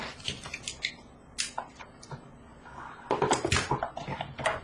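A sealed hockey card box being cut open with a box cutter and unpacked by hand: scattered short clicks, scrapes and cardboard rustles, busiest about three and a half seconds in.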